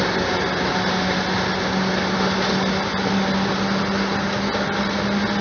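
DDB1 diesel train's diesel engine working hard as the train pulls away: a steady low drone with one strong held tone, fading a little toward the end as it moves off.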